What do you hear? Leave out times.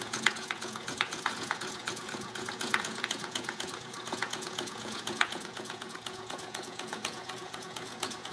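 Vintage Big Shot popcorn maker running, its motor drive shaking a Jiffy Pop foil pan over the heater with a steady mechanical rattle and hum.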